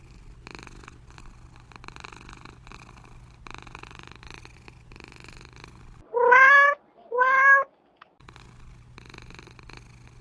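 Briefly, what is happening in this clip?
Domestic cat purring steadily, broken by two pairs of loud meows.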